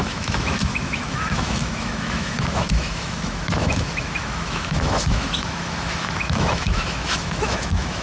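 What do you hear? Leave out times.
Dull thuds of a body landing on an inflatable air track, several irregular impacts.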